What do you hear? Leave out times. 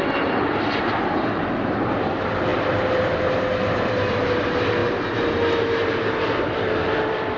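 Boeing 777-300ER's GE90 turbofans passing low on final approach.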